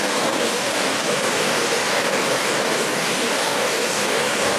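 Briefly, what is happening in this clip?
Seerenbach Falls, a tall waterfall, pouring down a cliff onto rocks: a steady, unbroken rush of falling water.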